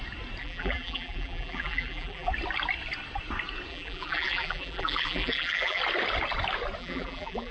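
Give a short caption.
Shallow muddy water splashing and sloshing irregularly as a person wades and digs with bare hands along the bank of a field channel.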